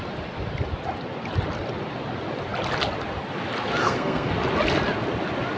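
Shallow seawater washing over a rocky reef flat, a steady rushing wash with wind buffeting the microphone. A few soft splashes or knocks stand out about two and a half and four and a half seconds in.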